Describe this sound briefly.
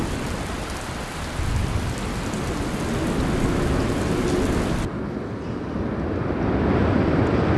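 Thunderstorm.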